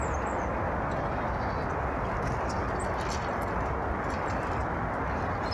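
Steady rushing outdoor background noise with a few short, high chirps from small birds scattered through it, a quick falling pair just after the start and more brief calls in the middle and near the end.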